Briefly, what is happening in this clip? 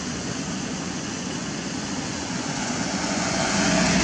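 Steady road-traffic noise.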